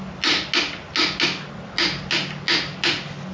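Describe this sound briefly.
Ratchet-head torque wrench clicking as the alternator bracket bolts are tightened to about 27 foot-pounds. The clicks are sharp and metallic and come in runs of about four, repeated several times with short pauses between runs.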